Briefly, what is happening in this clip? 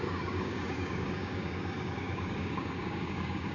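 Rice combine harvesters running steadily under load while cutting the crop: a constant engine and threshing-machinery drone with a low rumble.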